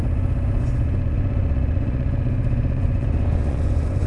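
KTM 1290 Super Adventure's V-twin engine running steadily at low revs, with no revving.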